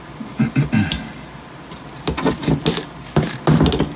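Metal clicks and scrapes of a hex key working the set screws in a metal lightsaber hilt's blade holder, in small clusters, with one louder knock near the end.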